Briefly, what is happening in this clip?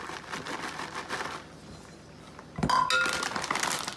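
Plastic bag of shredded mozzarella crinkling as the cheese is shaken out into a plastic measuring cup.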